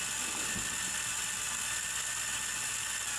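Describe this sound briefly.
Plastic Technic gears and gear train of a Lepin 20005 toy mobile crane (a copy of Lego 42009), turned by hand to raise the boom, making a steady whirring, ratcheting clatter.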